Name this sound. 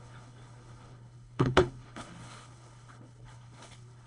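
printer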